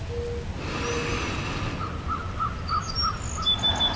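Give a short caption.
Birdsong.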